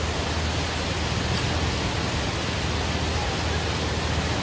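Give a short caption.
Fast-moving floodwater rushing steadily: an even, dense rushing noise, heaviest in the low end.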